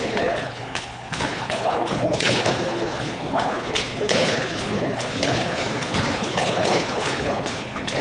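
Irregular thuds and taps, several a second, in a gym, over people talking in the background.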